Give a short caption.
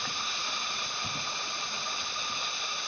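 Steady high-pitched hiss of a forest insect chorus, holding several steady high tones.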